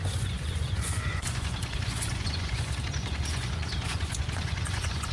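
Footsteps in sandals on a dirt path, scattered soft steps over a steady low rumble.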